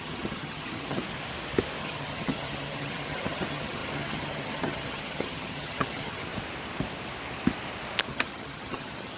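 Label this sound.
trail motion noise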